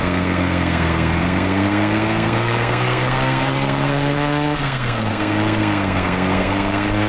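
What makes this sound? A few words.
car engine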